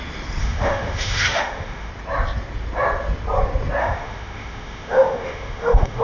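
Dogs barking, a string of short separate barks coming every half second to a second, with a single low thump near the end.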